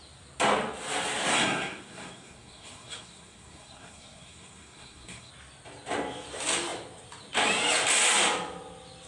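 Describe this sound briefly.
Handheld cordless drill run in short bursts while fastening a fender to a mini jeep's frame.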